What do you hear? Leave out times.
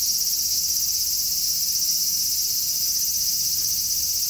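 A steady, high-pitched chorus of insects singing without a break.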